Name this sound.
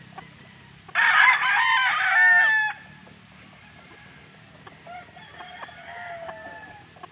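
chicken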